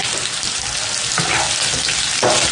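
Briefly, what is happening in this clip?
Diced potatoes frying in hot oil in a pan, a steady sizzle, with a few knocks against the pan.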